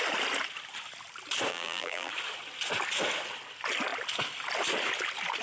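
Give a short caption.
Bamboo cone fish traps slapped down again and again into shallow muddy water by two people.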